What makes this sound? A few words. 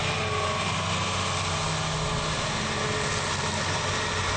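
excavator engine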